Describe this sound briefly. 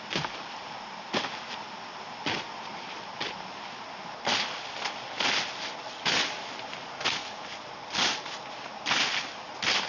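Machete chopping through weeds and brush.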